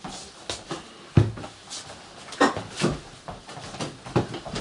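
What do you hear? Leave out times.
Footsteps, shuffling and scattered knocks of several people coming into a small room.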